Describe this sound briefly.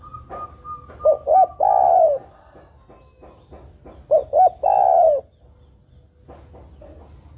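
Spotted dove cooing.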